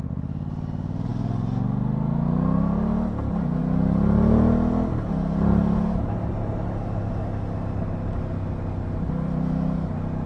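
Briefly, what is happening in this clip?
Aprilia Tuono 660's parallel-twin engine, heard from the rider's seat, running at a steady road speed.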